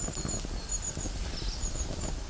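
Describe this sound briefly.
Wood kindling faintly crackling and popping as a fire catches in a metal fire pit, with small birds chirping in short high notes, in pairs and threes.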